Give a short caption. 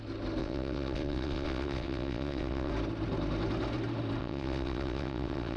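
Paramotor trike engine and propeller running steadily at low throttle.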